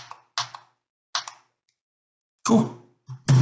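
Three light clicks, then two heavier knocks about a second apart near the end, as a handheld LED magnifying glass is handled and set down on a desk.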